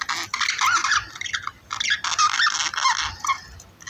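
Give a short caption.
Pet budgerigars chirping and squeaking in short, repeated bursts.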